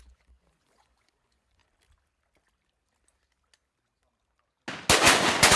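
Several shotgun blasts in quick succession, starting suddenly about four and a half seconds in, as hunters shoot at ducks flying over flooded timber; each shot echoes and the echo trails off.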